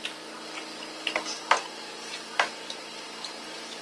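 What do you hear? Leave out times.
Metal forks clicking and scraping against a glass bowl and plates in scattered taps.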